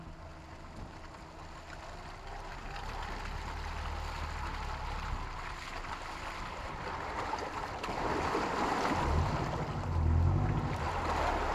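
4x4 engine driving through a deep, water-filled muddy rut, with muddy water sloshing and splashing along the body. Engine and splashing both get louder from about seven and a half seconds in.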